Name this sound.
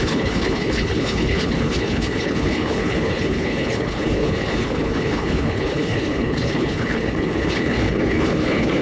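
kitchen range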